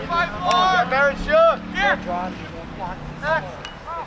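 Several people shouting short calls over one another, with a steady low hum underneath that stops a little before the end.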